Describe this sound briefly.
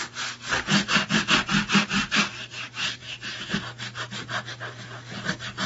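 A gloved hand scrubbing liquid laundry detergent over the carved surface of a linoleum block to clean off the ink: a faint, rapid back-and-forth rubbing that stops briefly a few times. A steady low hum runs underneath.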